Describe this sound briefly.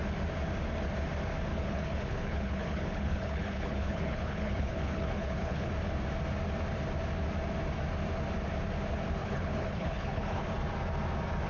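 Engine room of a container ship with its Hyundai main diesel engine running: a loud, steady, unbroken drone with a steady whine on top.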